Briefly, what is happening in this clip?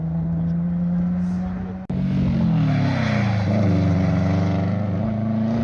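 Several rally cars in turn accelerating hard through a junction, engines revving up and dropping back through quick gear changes. The sound jumps abruptly several times as one car gives way to the next.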